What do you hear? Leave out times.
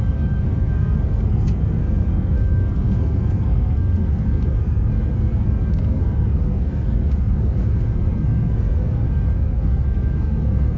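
Inside the cabin of an Airbus A319, its IAE V2500 turbofans spool up to takeoff power.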